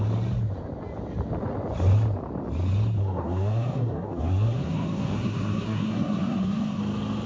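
Square-body Chevrolet Blazer's engine revving in several short throttle blips, then held at high revs for about three seconds, the revs creeping up as its large mud tyres spin in deep mud, before it drops off sharply near the end.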